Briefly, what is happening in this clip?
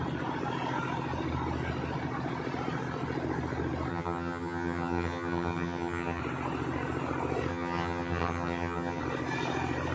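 Diesel engine of a yellow SRT track-maintenance vehicle running steadily as it shunts slowly along the track, a low, even drone.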